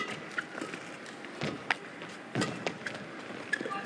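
Badminton rally: sharp racket hits on a shuttlecock, about one a second, with the players' footwork on the court between them.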